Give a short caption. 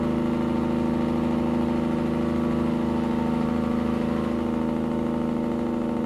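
Vehicle engine droning at a steady speed while driving through a road tunnel, one even pitch held throughout.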